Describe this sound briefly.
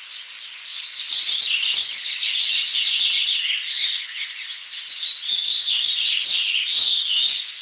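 Small songbirds chirping and trilling in a dense, continuous chorus.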